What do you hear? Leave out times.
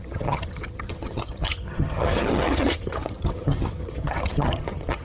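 Close-miked eating of saucy noodles.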